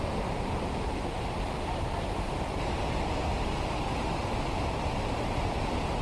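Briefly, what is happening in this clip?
The Krimmler Ache mountain torrent plunging down a waterfall: a loud, steady roar of rushing white water.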